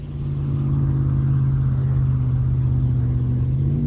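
A motor running steadily, a low even hum with a few overtones that fades in over about the first second and shifts slightly in pitch near the end.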